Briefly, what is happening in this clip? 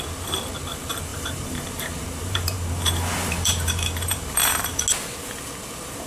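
Light clinks, taps and scrapes of a thin tool against a small glass bottle as it works inside the neck.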